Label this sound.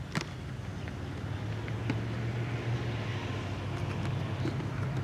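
basketball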